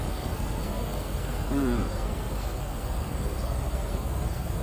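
Insects chirping outdoors: a steady, even pulse of faint high-pitched chirps. There is one short hum of a voice about two seconds in.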